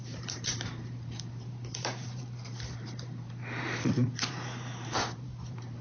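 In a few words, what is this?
card handling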